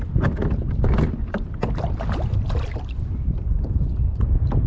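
Irregular splashing and knocking of water and gear on a kayak, over a steady low rumble.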